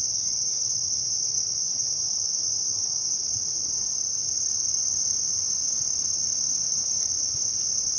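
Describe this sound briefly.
Steady, high-pitched chorus of crickets and other insects.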